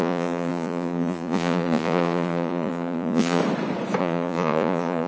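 Aerial firework shells bursting: a continuous crackle of many small bangs, with a sharper bang about three seconds in.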